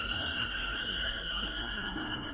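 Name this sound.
squeal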